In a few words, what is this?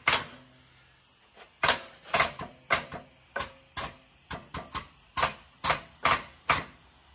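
shop press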